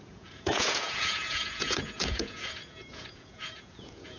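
A single .22LR shot from a Ruger Precision Rimfire bolt-action rifle, a sharp crack about two-thirds of a second in, followed by two quieter sharp clicks a little over a second later.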